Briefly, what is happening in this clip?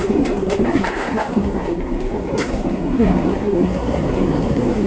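Passenger train cars running along the rails with a steady rumble and the clickety-clack of wheels over rail joints.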